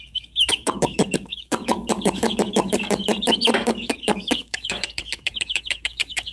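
A flock of young chicks peeping continuously in a high chorus. From about half a second in, it is joined by rapid sharp clicks, several a second: beaks pecking at food on a concrete floor.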